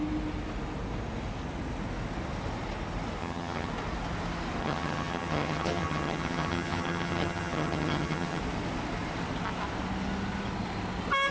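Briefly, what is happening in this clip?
Diesel engine of heavy earthmoving machinery running steadily.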